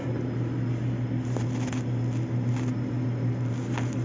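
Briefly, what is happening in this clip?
A steady low mechanical hum, with a few light clicks and taps scattered through it.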